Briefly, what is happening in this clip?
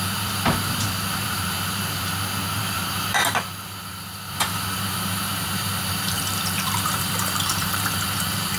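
Steady hum and hiss of kitchen background noise, with a few knocks and clicks from things being handled.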